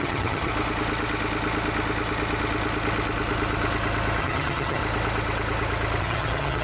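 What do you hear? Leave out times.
Ford New Holland 3630 tractor's three-cylinder diesel engine idling steadily.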